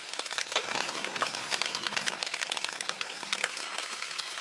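Steady rain pattering, with marinated baby octopus sizzling and crackling on a metal grill grate over hot charcoal.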